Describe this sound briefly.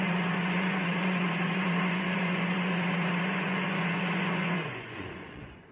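Countertop blender running steadily at full speed, blitzing a smooth nutritional-yeast cheese sauce.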